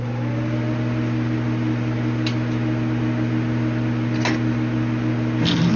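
A steady mechanical hum of a running motor, with a few low held tones, and two faint clicks. About five and a half seconds in, the hum changes and a short rising whine comes in.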